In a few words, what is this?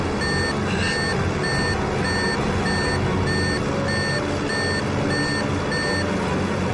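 cockpit alarm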